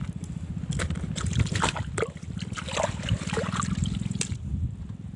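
Water splashing and trickling in short, irregular bursts over a steady low hum, the splashing stopping about four seconds in.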